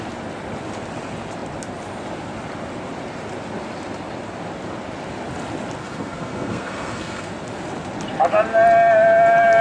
praying atoll
the pray of the island
21 June 2010